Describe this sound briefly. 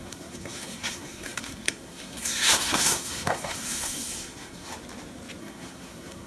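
A paper picture-book page being turned by hand: a few faint taps of paper.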